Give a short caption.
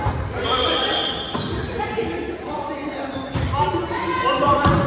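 Indoor volleyball rally in an echoing gymnasium: the ball is struck again and again, giving short sharp thuds among players' voices calling across the court.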